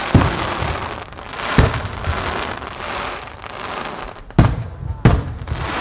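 Aerial firework shells bursting in the sky: four sharp booms, two close together near the end, over a steady noisy wash between them.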